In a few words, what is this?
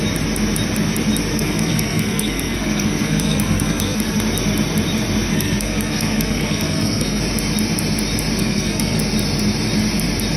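tattoo laser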